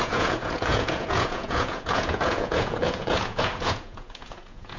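Bread knife sawing back and forth through the crisp, hard-baked crust of a walnut sourdough loaf on a wooden cutting board: a rapid crackling scrape with each stroke.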